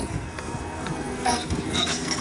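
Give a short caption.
Caterpillar hydraulic excavator's diesel engine running under load while the bucket digs into soil and rips out brush. A whine wavers in pitch as the arm works, with several knocks and crunches from the bucket, earth and branches.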